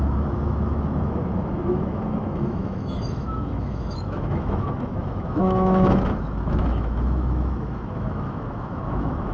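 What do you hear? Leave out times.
Road traffic noise heard from a moving vehicle: steady engine and tyre noise.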